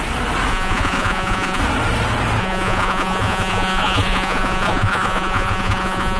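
Street traffic: cars passing in a steady rush of tyre and engine noise, with a low engine hum that comes and goes.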